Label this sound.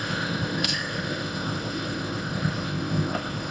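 whisk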